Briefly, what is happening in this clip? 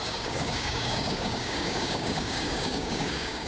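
JR 381 series Yakumo limited-express electric train running through a station without stopping.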